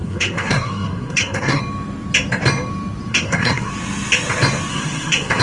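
Metra commuter train's wheels clicking over rail joints, heard from inside the leading car: a steady clickety-clack, two quick clicks about once a second over a continuous rumble.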